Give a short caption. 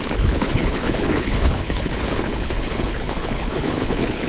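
Continuous rolling rumble of a mountain bike's tyres running downhill over packed snow, with small surges as the bike goes over bumps in the track.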